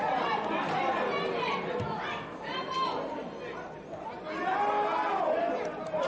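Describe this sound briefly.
Several men's voices shouting and calling out, overlapping, in a mostly empty football stadium: players and bench calling to each other during play, with the calls echoing off the empty stands.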